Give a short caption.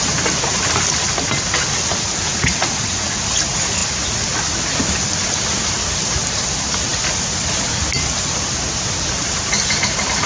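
Steady outdoor hiss with scattered soft taps and clicks as hands skewer marinated rat meat on lemongrass stalks on a banana leaf.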